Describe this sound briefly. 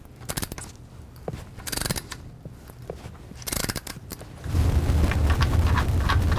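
A 1/2-13 tap cutting threads in a steel bolt hole, driven by a drill. First come a few scrapes and clicks.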